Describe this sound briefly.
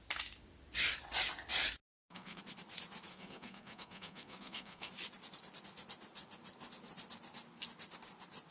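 Aerosol spray paint can (Rust-Oleum flat camo, solvent-based) hissing in short bursts as paint is sprayed onto a wooden axe handle.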